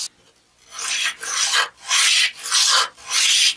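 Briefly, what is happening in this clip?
Wet sandpaper rubbed by hand over a flat polished metal part of a tape dispenser, sanding out scratches.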